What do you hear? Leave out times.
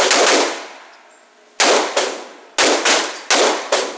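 An AK-47-pattern rifle fired repeatedly at an indoor range, about thirty shots in irregular strings: single shots and quick runs of two to four. Each shot is sharp, with an echoing tail from the range.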